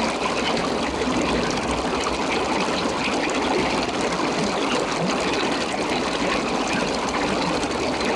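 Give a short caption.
Steady trickling, bubbling water, even throughout, with a fine crackly texture.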